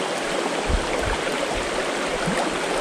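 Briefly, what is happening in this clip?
Shallow, clear freestone creek running over rocks: a steady, even rush of flowing water.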